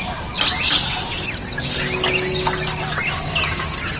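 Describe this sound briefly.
Camping cookware being handled.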